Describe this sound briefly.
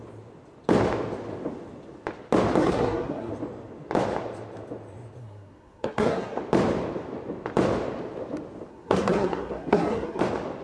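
A fireworks cake firing shot after shot.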